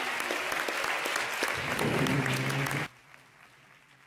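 Audience applauding, a dense patter of many hands clapping that cuts off suddenly about three seconds in.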